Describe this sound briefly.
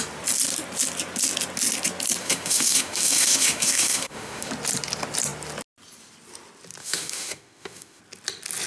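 Slime being worked by hand in short crackling, squelching bursts.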